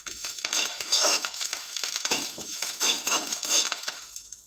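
Steel spatula stirring and tossing curry leaves in a little hot oil in a kadhai, with irregular scraping and clattering against the pan over a light sizzle; the leaves are being roasted until crisp. The stirring starts just after the opening and thins out near the end.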